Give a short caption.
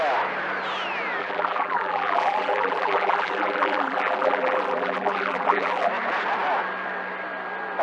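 CB radio receiver on channel 28 with a steady hiss of static and voices breaking through too garbled to follow.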